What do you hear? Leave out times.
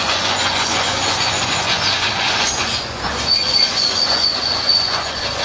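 Shantui SD16 crawler bulldozer working, its steel tracks clanking and squealing on and off over the diesel engine's steady running.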